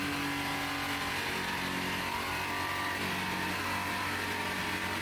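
Handheld electric power tool running steadily against a car's roof panel, its motor note dropping about two seconds in.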